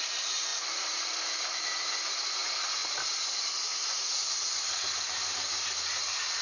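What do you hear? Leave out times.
Sawmill band saw running and cutting lengthwise through a crooked log: a loud, steady hiss with a high whine held over it.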